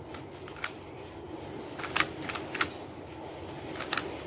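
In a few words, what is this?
Rubik's cube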